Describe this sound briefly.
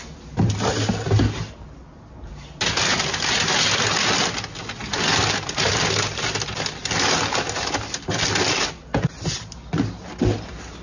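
Packing paper crinkling and rustling in long stretches while shoes are wrapped and packed into a cardboard shipping box, with scattered clicks, knocks and thumps from handling the box and its contents.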